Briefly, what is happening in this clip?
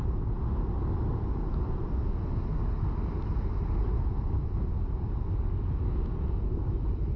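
Car driving: steady low road and engine rumble, with a few faint, brief clicks now and then.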